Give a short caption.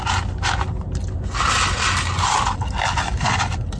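Paper fry carton rustling and scraping in bursts as it is tipped up to the mouth.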